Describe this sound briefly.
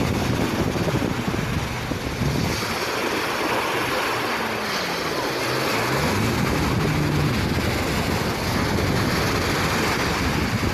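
Jet ski engines running close by.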